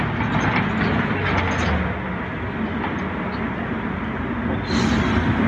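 Mercedes-Benz O405 city bus under way, heard inside the passenger cabin: the engine and drivetrain run steadily under road rumble. About four and a half seconds in, a short burst of hiss rises over it.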